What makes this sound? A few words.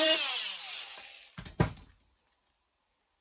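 multi-tool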